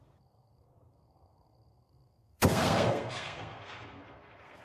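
A single rifle shot from a muzzle-braked Bergara B-14 Wilderness Ridge bolt-action rifle in 6.5 Creedmoor, a little past halfway, a sharp crack followed by about two seconds of echo fading away.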